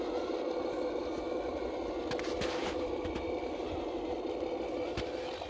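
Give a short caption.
Cross RC 6x6 scale truck's electric motor and gear drivetrain running steadily as it drives through snow, a continuous hum.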